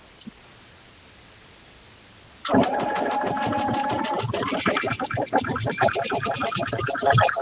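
Sewing machine starting about two and a half seconds in and stitching a seam at a steady speed: a quiet, rapid, even ticking of the needle over a steady motor whine. A few faint clicks come before it starts.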